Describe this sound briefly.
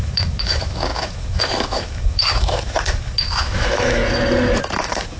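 Small metal objects clinking as they are handled in the hands: about a dozen sharp, separate clinks, each with a brief high ring.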